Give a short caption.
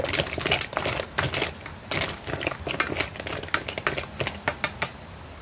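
Snail shells clattering against one another and the aluminium pot as they are stirred with chopsticks.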